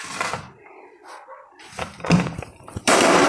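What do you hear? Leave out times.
Pressure cooker handled and set down on a gas stove's metal pan support.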